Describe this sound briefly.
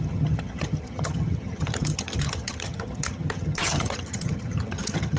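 Plastic snack-chip bag crinkling as it is handled.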